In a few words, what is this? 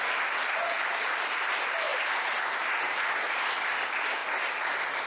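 applause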